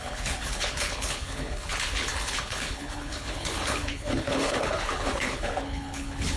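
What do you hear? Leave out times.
Cardboard supplement boxes being handled, opened and emptied by hand: scattered rustles, crinkles and light clicks of packaging.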